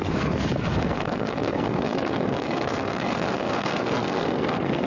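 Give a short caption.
Wind buffeting the microphone over the steady noise of a distant jet airliner taxiing.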